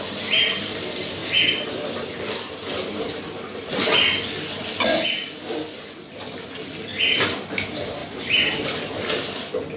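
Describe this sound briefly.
Kitchen tap running into a sink while steel and plastic dishes are rinsed and handled.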